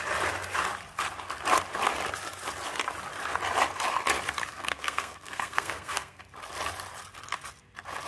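Salted ice cubes crunching and knocking together in a plastic basin as a tied plastic bag of milk is pushed down among them and worked in by hand, the bag crinkling, in a steady run of irregular rustles and crunches.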